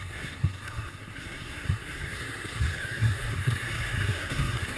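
Quad (ATV) engine running at low speed, muffled by the helmet camera's housing: a low, uneven rumble with irregular swells that grows a little toward the end, under a steady hiss.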